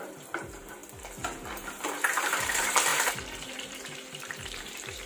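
An egg frying in hot oil in a pan, sizzling and spitting steadily. The sizzle swells louder for about a second, a little over one and a half seconds in.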